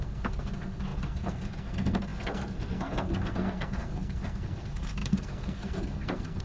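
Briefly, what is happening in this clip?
Steady low drone of a fishing boat's engine, with gulls calling over it and a scatter of knocks and clatter as cod are handled in the net and chute on deck.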